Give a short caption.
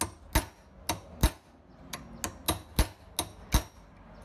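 Hammer striking a steel pin punch to drive the pivot pins out of a rusty hand punch held in a bench vise.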